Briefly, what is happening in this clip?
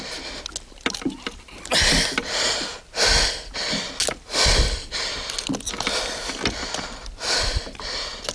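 Irregular thumps and knocks on a fishing boat as a landing net and a large musky are handled at the gunwale.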